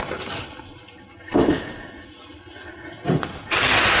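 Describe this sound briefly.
Handling noise of plastic parts and foam packing on a tabletop: a few light knocks and thuds as the plastic UV cover is set down and the packing is moved.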